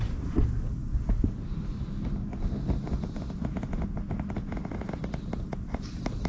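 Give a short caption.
Low rumble of handling and room noise.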